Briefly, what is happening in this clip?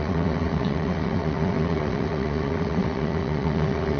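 The Cummins ISC diesel engine of a 1999 NovaBus RTS transit bus, heard from inside the bus, running steadily with a steady whine over the engine noise.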